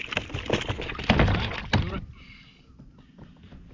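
Knocking, rustling and thumping as a caught fish is handled on a plastic kayak, loudest at a heavy thump about one and a half seconds in, then dying down to a few light clicks.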